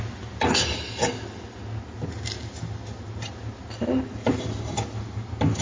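A few scattered clinks, clatters and scrapes of metal kitchenware as toaster oven parts are handled and scraped clean of baked-on cheese, over a steady low hum.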